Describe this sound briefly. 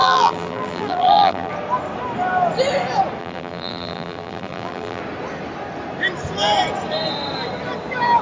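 Shouting voices of coaches and spectators echoing through a large arena hall during a wrestling bout, in short calls that come and go, with a few brief high steady tones like distant whistles.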